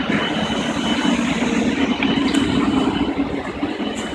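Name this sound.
electric train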